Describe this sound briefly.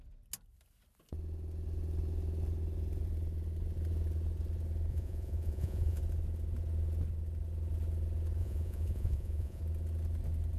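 Kitfox light aircraft's engine and propeller running steadily at taxi power, heard from inside the cockpit.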